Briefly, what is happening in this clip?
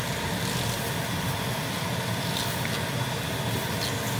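Car running and driving, heard from inside the cabin.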